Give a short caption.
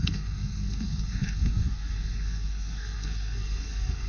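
Handling rumble from a handheld camera as someone climbs carpeted stairs, with a few knocks of footfalls or bumps.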